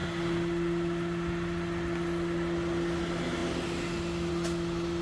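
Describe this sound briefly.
Rear-loading garbage truck running with a steady mechanical hum.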